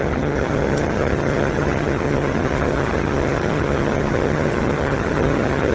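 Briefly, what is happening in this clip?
Water rushing steadily from a storm-drain culvert outfall and churning into the river.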